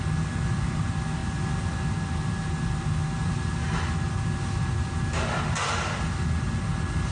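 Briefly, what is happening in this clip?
Commercial kitchen room noise: a steady low rumble with a faint steady whine, broken by a few brief knocks and clatters.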